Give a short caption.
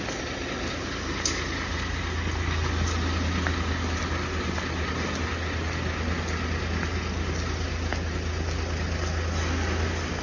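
Steady road traffic on a city street: a continuous low rumble of passing vehicles with a few faint ticks.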